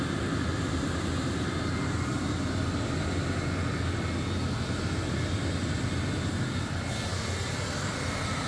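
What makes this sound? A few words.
machinery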